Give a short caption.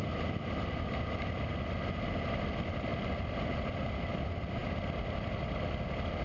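Harley-Davidson V-twin motorcycle engine running steadily at cruising speed, mixed with wind and road noise on the bike-mounted camera's microphone.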